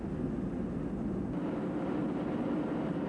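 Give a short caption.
Car cabin noise while driving: a steady engine drone and tyre-on-road hiss.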